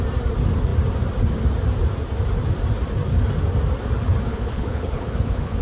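Many honey bees buzzing steadily around an open hive and a frame of brood comb crowded with bees, with an unsteady low rumble underneath.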